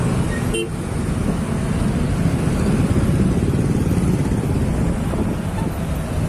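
Motorbike engine running while riding slowly through heavy road traffic, with steady road and traffic noise, and a brief click about half a second in.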